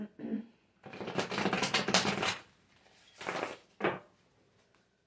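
A tarot deck being shuffled by hand: a dense run of rapid card-edge clicks lasting about a second and a half, then two shorter bursts of shuffling.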